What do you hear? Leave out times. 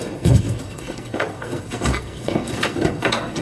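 Gloved hands unplugging and handling SATA power cables inside a desktop PC case: scattered small clicks of plastic connectors and rustling of wires against the sheet-metal chassis.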